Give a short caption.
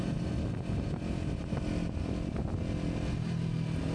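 Kawasaki Ninja 250 motorcycle engine running at road speed under heavy wind rush, its note shifting pitch a few times as the revs change.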